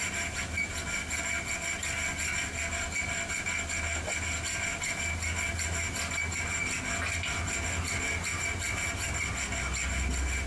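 Round chainsaw file (5/32 in) stroked back and forth across the steel of a folding-knife blade clamped in a vise: a steady run of rasping file strokes, cutting a small notch so the blade will fold.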